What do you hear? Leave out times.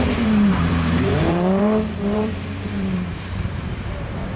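A Volkswagen Golf hatchback's engine revs up and falls back again and again as the car slides around on wet asphalt.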